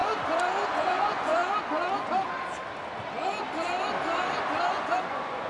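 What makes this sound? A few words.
sumo referee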